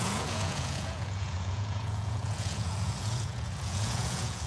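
Several demolition derby cars' engines running and revving at once, rising and falling with the throttle.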